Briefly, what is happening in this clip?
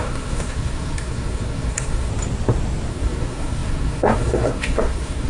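Light clicks and knocks of a Garmin Legend handheld GPS and its data cable being picked up and handled on a tabletop, in two small clusters.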